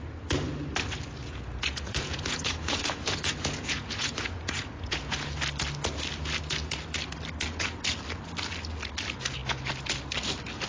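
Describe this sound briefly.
Sneakers stomping on small oranges and crushing them.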